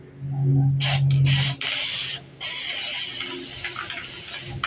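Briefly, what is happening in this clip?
Aerosol spray-paint can shaken.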